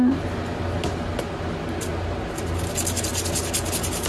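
Quick run of scratchy strokes on paper, about eight a second, in the second half, with a single light tap about a second in: white paint being worked onto a collage page.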